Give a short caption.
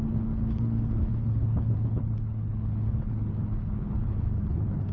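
Mercedes-AMG A35 saloon's turbocharged 2.0-litre four-cylinder engine cruising at steady revs, heard from inside the cabin over road noise.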